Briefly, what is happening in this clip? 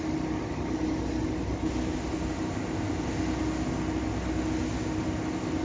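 Three outboard motors running together at speed: a steady engine drone over rushing wake water and wind noise.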